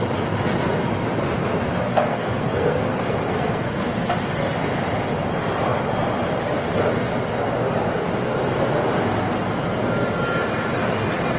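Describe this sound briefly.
Container wagons of a long, heavy SCT intermodal freight train rolling past: a steady rumble of steel wheels on rail, with a few sharp clicks from the wheels over rail joints.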